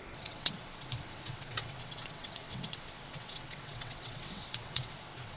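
Small plastic clicks and taps as a laptop's snap-fit plastic palm-rest cover is worked loose by hand, with a sharper click about a second in and another near the end.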